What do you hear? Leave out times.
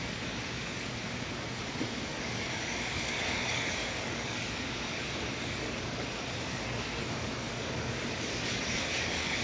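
Heavy thunderstorm rain pouring steadily, with wind in the trees.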